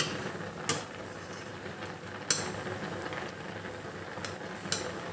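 A steel slotted spoon clinking against a steel pot about four times as it stirs and scoops up boiling macaroni to check whether it is cooked, over the faint steady hiss and bubbling of the boiling water.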